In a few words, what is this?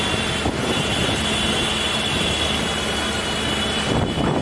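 tractor horn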